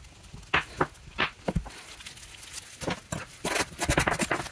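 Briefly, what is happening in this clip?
Small metal parts of a Carcano rifle being scrubbed and scraped by hand to clean off rust and grime after boiling: scratchy scrubbing strokes with frequent sharp clicks and taps of metal.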